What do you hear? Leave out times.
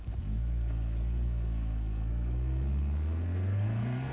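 A car engine is revved up and down again and again as the car is driven hard, its pitch rising and falling in repeated swells.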